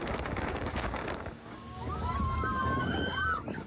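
Wind buffeting the microphone over the steady low rumble of a speedboat's engine running at speed across the lake. The wind noise is loud because of the boat's speed.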